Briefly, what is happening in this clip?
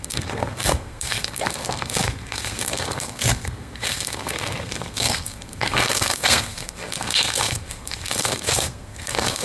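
Clear slime with blue and white bits mixed in, being stretched, folded and pressed by hand, crackling and squishing in uneven bursts of sharp little crackles.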